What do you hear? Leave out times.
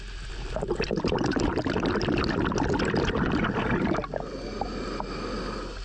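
Underwater bubbling and gurgling from a diver's exhaled air, with water noise against the camera.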